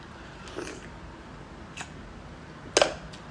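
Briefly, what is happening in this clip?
Close-miked mouth sounds of a person eating with her fingers: a few sharp wet smacks and sucking clicks.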